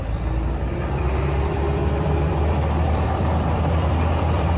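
Jeep engine running under way, heard from inside the cab as a steady low drone.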